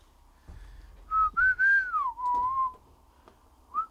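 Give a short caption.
A person whistling a short, wandering tune in a few phrases, the pitch gliding up and down.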